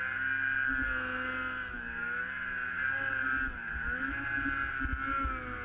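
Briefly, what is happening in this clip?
Snowmobile engine running under throttle while climbing, its pitch rising and falling over and over as the throttle is worked.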